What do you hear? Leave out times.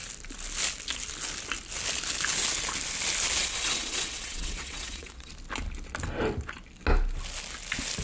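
Close-miked eating of sauced fried chicken and rice: soft crunching and wet chewing mixed with the crinkling of a plastic glove as the hand holds the chicken, as a run of small clicks and crackles.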